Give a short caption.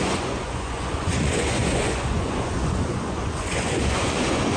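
Sea waves washing onto the beach.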